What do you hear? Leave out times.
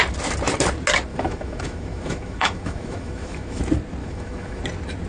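Glass storage jars and their metal lids being handled and set down on a hard kitchen countertop.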